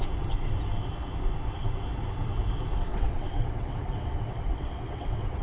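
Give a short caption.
Steady background noise: a low rumble that swells and fades, with faint high chirps now and then.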